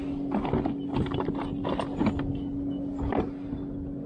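Irregular knocks and taps, about a dozen in three seconds, the loudest about three seconds in, as a just-caught small flathead is handled over a plastic fishing kayak. A steady low hum runs beneath them.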